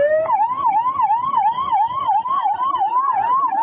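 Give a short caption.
Ambulance siren wailing with its pitch sliding slowly up and down.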